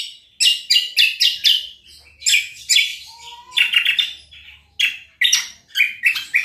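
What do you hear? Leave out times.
Caged kecial kombo songbird singing in bursts of rapid, repeated chirping notes, broken by short pauses.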